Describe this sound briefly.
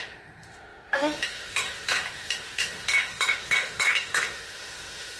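Sliced onions sizzling in hot ghee in a nonstick pot, with a wooden spoon clacking against the pot as they are stirred.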